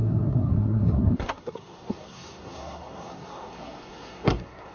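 Car cabin road noise while driving, a steady low rumble that stops abruptly about one and a half seconds in, followed by a quieter stretch with a single thump near the end.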